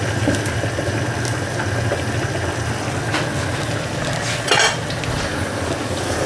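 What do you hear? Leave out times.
Saucepan of hot water simmering on a gas hob over a steady low hum.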